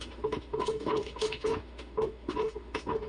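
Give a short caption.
A meerkat's claws scratching and tapping at a plastic dome cat toy as it digs into the holes: a steady run of irregular clicks, scrapes and patters, over a low hum that comes and goes.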